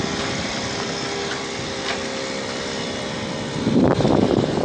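A steady engine hum from a boat on the water. About three and a half seconds in, gusts of wind start buffeting the microphone and become the loudest sound.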